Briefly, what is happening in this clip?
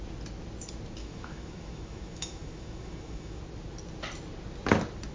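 Light, irregular clicks and taps of a small screw, fastener and hand tool being handled against a carbon-fibre drone frame.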